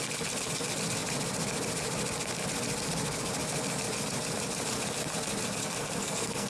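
Bamboo tea whisk (chasen) beating matcha in a ceramic tea bowl, frothing the tea: a rapid, even swishing of many strokes a second that keeps up steadily.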